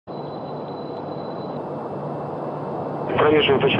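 A steady rushing background noise, rising slightly, with a faint thin high tone in its first half. A voice starts speaking shortly before the end.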